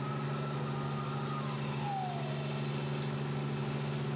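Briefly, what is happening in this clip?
Fire apparatus engine running at a constant high speed, a strong unchanging drone.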